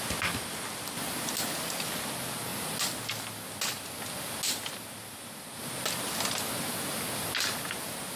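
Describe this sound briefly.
Dry sticks being broken up for firewood.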